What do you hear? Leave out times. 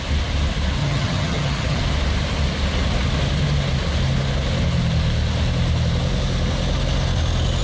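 Engine of an off-road 4x4 running as it drives through a flooded stream ford, under a steady rushing noise.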